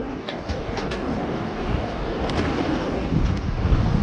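Wind buffeting the microphone over shallow surf washing in, with a few light clicks.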